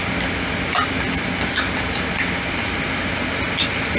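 Tarot cards being shuffled by hand: soft rubbing of cards with a few irregular sharp clicks as cards snap against the deck, the clearest about a second in and near the end.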